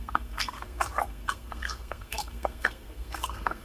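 A man chewing raw tuna belly sashimi close to the microphone: quiet, irregular wet mouth clicks and smacks, several a second.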